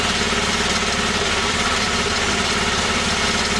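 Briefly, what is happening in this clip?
Small petrol engine of a miniature railway locomotive running steadily.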